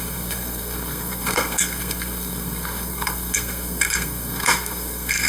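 Craft blade clicking against a hard work surface as thin slices are cut from a small piece of polymer clay: scattered sharp clicks, the loudest about four and a half seconds in, with a short rustle near the end. A faint steady hum underneath.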